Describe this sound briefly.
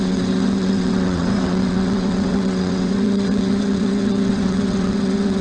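FPV quadcopter's electric motors and propellers running steadily, heard from its onboard camera.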